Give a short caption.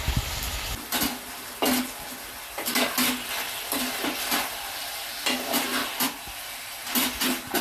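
A wooden spatula stirring and scraping chicken pieces around a metal pot, giving a run of short scrapes and knocks, with a light sizzle underneath.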